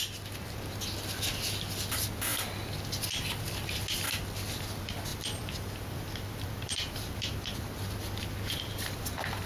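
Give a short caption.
Scattered light metallic clicks and clinks of steel transmission gears and shaft parts being handled and fitted by hand. A steady low hum runs underneath.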